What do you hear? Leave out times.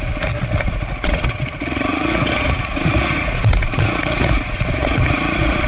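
Dirt bike engine running on a rocky trail, its loudness rising and falling, mixed with clatter and knocks from the bike bouncing over rocks.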